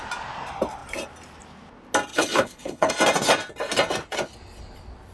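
Roof tiles knocking and clinking against one another and the frame as they are laid back in place by hand. A few knocks come in the first second, then a quick run of clattering from about two seconds in.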